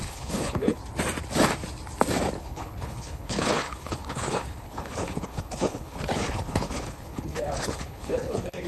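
Footsteps crunching irregularly across thin snow on frozen ground. A faint voice comes in near the end.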